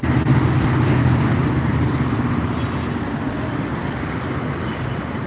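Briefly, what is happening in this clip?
A motor vehicle's engine running with a steady low hum that slowly fades.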